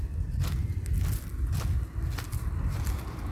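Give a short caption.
Footsteps through dry leaf litter and twigs, heard as many irregular sharp clicks and snaps, over a steady low rumble on the handheld phone's microphone.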